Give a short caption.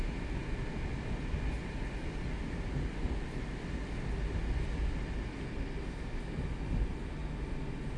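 Running noise inside an 81-765.2 metro car: the wheels rumble on the rails with irregular knocks over rail joints.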